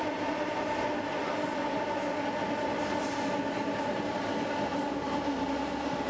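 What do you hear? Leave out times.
Kawasaki C151 metro train running between stations, heard from inside the car: a steady rolling rumble of the train, with a steady hum.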